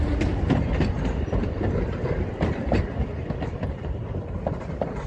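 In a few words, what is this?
steam train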